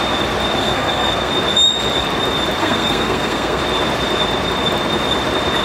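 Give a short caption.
150-ton rubber moulding hydraulic press running: a steady mechanical whine with a constant high tone.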